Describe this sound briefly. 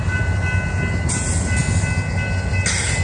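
Freight train's multi-chime air horn sounding the grade-crossing signal of long, long, short, long.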